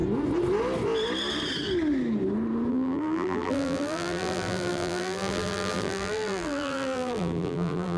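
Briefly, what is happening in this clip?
Race car engines revving hard, the pitch climbing through the gears and dropping at each shift and under braking.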